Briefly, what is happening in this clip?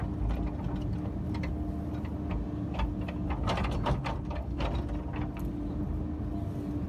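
Kobelco excavator's diesel engine running steadily under working load, heard from inside the cab, with frequent irregular clanks and knocks from the bucket and thumb as it digs into dirt around a stump.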